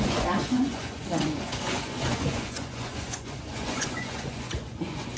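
Someone eating a piece of dark chocolate: soft chewing and mouth sounds with a few short hums, and the occasional crinkle of the foil chocolate wrapper.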